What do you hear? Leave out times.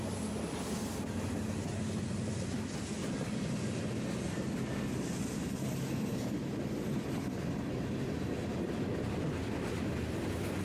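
Diesel freight locomotive's horn sounding a chord in a series of blasts.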